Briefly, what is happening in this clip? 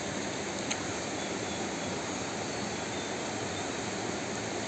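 Steady rush of a flowing river.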